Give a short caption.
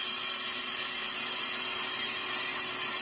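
Metal lathe machining the inside of a motorcycle brake hub.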